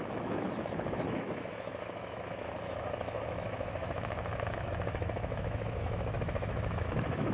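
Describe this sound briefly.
A formation of light helicopters, Robinson R22s and R44s with a Bell 505, flying in low: a steady rotor and engine drone that grows steadily louder as they approach.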